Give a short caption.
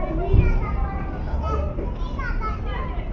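Children's voices calling out and chattering while they play, mixed with other voices of passers-by over a low background rumble.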